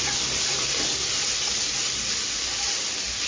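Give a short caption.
Grated carrot and vermicelli sizzling in ghee in a metal pot while being stirred and scraped with a silicone spatula.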